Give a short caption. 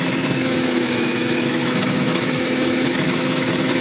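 Arzum Prokit 444 food processor motor running steadily, its blade chopping parsley into a green paste. A constant motor hum with a steady high whine over it.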